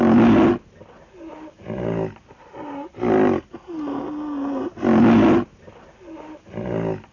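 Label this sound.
big cat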